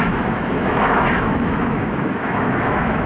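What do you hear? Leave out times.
Boeing 777 at takeoff thrust, passing on its takeoff roll and climbing away.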